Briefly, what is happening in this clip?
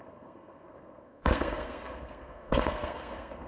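Aerial firework shells bursting in quick volleys of sharp bangs, each bang tailing off into a fading rumble, with brief lulls between volleys.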